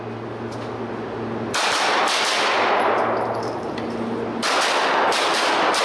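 Pistol-calibre carbine firing five shots: two about half a second apart, then three more at a similar pace about two seconds later. Each shot is followed by a long echo ringing off the walls of the indoor range.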